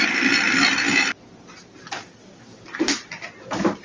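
Battery-powered TrackMaster toy train engine's motor and gears whirring, cutting off abruptly about a second in. After that, a few soft knocks.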